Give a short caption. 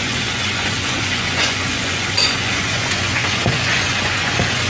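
Minced garlic sizzling gently in oil in a stainless steel pan that is still heating slowly on a small stove.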